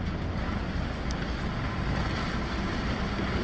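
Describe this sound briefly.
Diesel engine of heavy earthmoving machinery running steadily, a constant low drone, with wind on the microphone.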